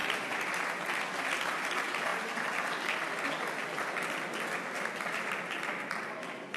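Audience applauding, many hands clapping together, with the clapping dying away near the end.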